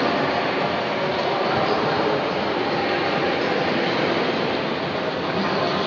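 Steady reverberant hubbub of a large domed hall: faint voices and room noise blur into an even, echoing wash.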